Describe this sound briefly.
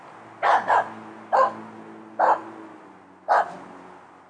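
Finnish Spitz barking at a squirrel up in a tree.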